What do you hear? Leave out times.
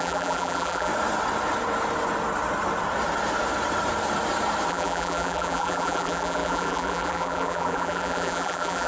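Steady hum of idling car engines.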